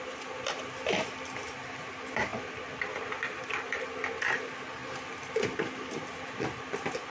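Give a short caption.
Tea water boiling in a small steel pot on an induction cooktop: irregular sharp pops and crackles of bursting bubbles over a steady hum.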